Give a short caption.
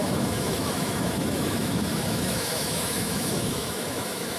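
GWR Castle-class steam locomotives standing in steam, hissing steadily.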